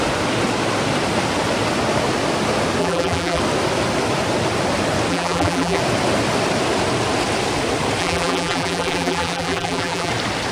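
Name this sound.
stream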